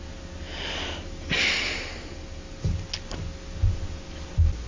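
A person's long audible breath in and out, a sigh, followed by three dull thumps of footsteps on the floor.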